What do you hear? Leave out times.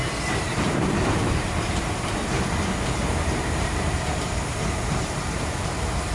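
Chicago 'L' rapid-transit train heard from inside the car as it rolls into a station.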